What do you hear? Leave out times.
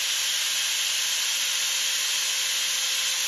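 Small lathe running steadily with a constant motor whine, while abrasive paper rubs against the spinning brass workpiece with a steady hiss as it is sanded smooth.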